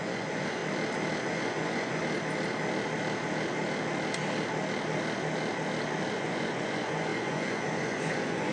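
Steady background hiss with a faint, even high whine; no speech.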